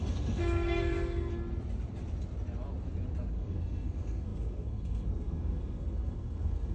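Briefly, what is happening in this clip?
Diesel bus running on the road, heard inside the cabin as a loud, steady low rumble.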